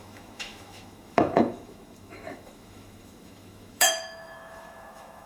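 Two stemmed wine glasses clinked together in a toast: one bright chink that rings on clearly for over a second, about three and a half seconds in. Two short knocks come a couple of seconds earlier.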